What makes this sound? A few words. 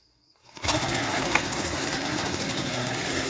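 brush cutter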